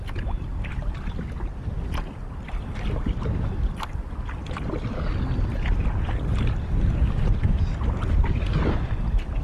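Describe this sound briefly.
Kayak paddling on a river.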